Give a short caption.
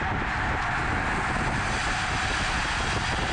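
Wind buffeting the microphone and the rolling tyre and road noise of a road bike at racing speed, steady throughout, with a faint steady hum running underneath.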